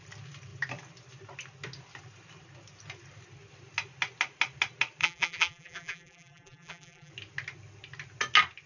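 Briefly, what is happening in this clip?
Metal spoon and wooden spatula clinking and scraping against a nonstick frying pan as fried tofu is lifted out of the oil.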